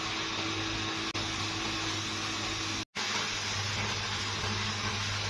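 Electric belt-driven grinding machine running, its abrasive disc grinding down the friction facing of a used truck clutch plate: a steady hiss of grinding over a steady motor hum. The sound cuts out for an instant about three seconds in.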